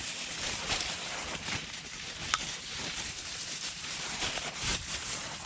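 Dry leaf mulch rustling and crackling, with light pattering as fertilizer is sprinkled by a gloved hand around the base of bean plants. One sharp click comes about two seconds in, and a heavier bump comes near the end.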